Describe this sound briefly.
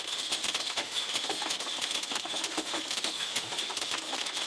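Hail pelting the roof and windscreen of a vehicle, heard from inside the cab: a loud, steady clatter of countless small impacts.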